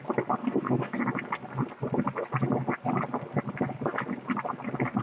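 TaoTronics handheld clothes steamer at full boil, the water in its tank bubbling hard in quick, irregular pops. The unit is fully heated and putting out steam.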